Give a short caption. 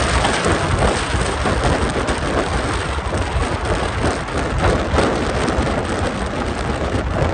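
Steady road and wind noise from a car travelling at road speed, with a fluttering low rumble of wind buffeting the microphone.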